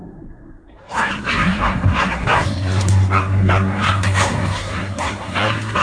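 A boxer and a Portuguese water dog play-wrestling: quick, heavy panting breaths over a low steady drone. The sound starts suddenly about a second in, after a faint start.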